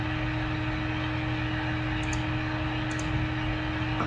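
Steady electrical hum and hiss, with two faint clicks of a computer mouse about two and three seconds in.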